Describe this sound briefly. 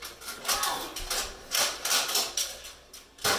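Toy Nerf blaster firing foam darts: a string of sharp clicking shots at uneven intervals.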